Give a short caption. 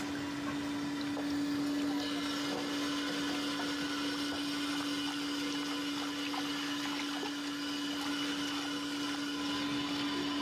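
A machine hum at one steady pitch.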